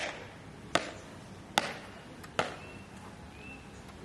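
Marching footsteps stamped down on a paved courtyard: four sharp steps a little under a second apart, the last about two and a half seconds in.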